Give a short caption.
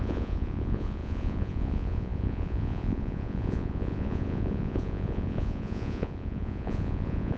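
Canadian National freight train of covered hopper cars rolling past at close range: a steady rumble of steel wheels on the rails, with clicking as the wheels pass over rail joints.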